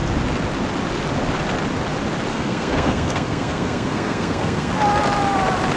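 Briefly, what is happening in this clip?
Steady rain falling.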